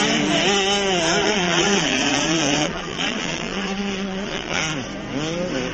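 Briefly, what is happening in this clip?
Motocross dirt bike engines racing, a buzzing whine that rises and falls in pitch over and over as the riders open and close the throttle through the course.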